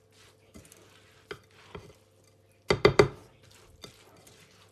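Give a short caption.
Silicone spatula stirring a rice, herb and tomato stuffing in a bowl, with scattered soft scrapes and taps.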